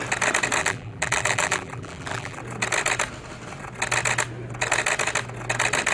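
Bursts of crackling radio-link noise, a little over one a second, each a rapid patter of clicks, over a faint steady low hum.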